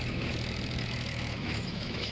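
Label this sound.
tractor engine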